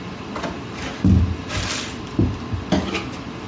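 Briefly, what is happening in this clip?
Foam packaging being slid off a resin 3D printer and the printer set down on a table.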